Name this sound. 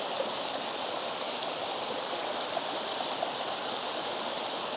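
stream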